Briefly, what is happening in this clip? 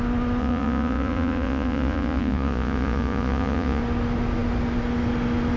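Kawasaki Z800 inline-four with an Akrapovic exhaust, held at a steady high engine speed while riding fast, under heavy wind rush.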